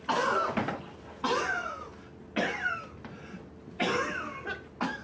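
A man coughing hard, five harsh, voiced bouts about a second apart, each starting suddenly.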